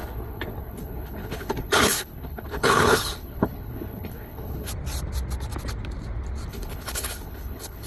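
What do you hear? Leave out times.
Gas chainsaw ripping lengthwise through an apple log under load, its engine pitch wavering as it cuts.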